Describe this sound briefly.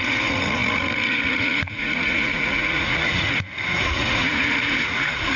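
Motocross bike engine heard from on board, revving up and down as the rider shifts and throttles through the track at racing pace. Several sharp knocks cut in as the bike hits bumps.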